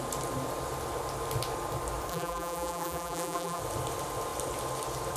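Chopped garlic sizzling steadily in hot oil in a nonstick pan as it fries toward golden, with scattered small pops and crackles while it is stirred with a silicone spatula. A faint steady tone runs underneath.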